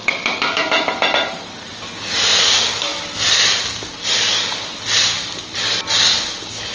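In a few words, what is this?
frying food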